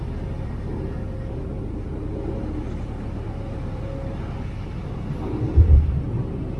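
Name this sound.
ferry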